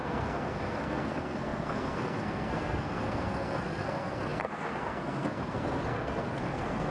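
Engine of a 1937 Leyland TD5 double-deck bus running as the bus pulls slowly forward, with a single sharp knock about halfway through.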